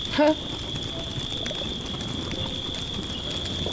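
Night-time campfire ambience: a steady high-pitched drone of night insects with faint crackles from the fire. A man's short grunt about half a second in.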